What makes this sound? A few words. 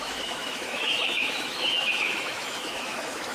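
bird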